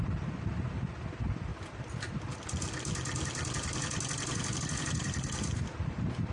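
Sewing machine stitching a seam: a rapid, even run of needle strokes starting about two and a half seconds in and stopping about three seconds later, over a steady low rumble.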